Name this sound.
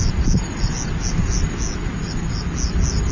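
insects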